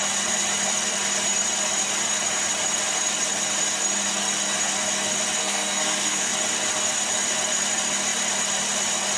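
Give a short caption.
Chester DB10 mini lathe switched on with a click.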